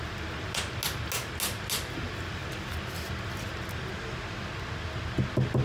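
A small plastic acrylic craft paint bottle being handled: five sharp clicks about a third of a second apart as it is shaken, then near the end a quick run of about six duller knocks.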